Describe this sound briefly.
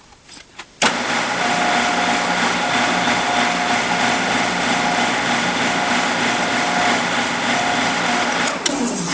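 Drill press motor running steadily while a small twist drill bores tap-drill holes for a 6-32 tap into an aluminium pin.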